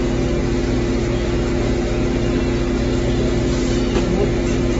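Steady low machine hum with a couple of constant low tones over a faint hiss of room noise.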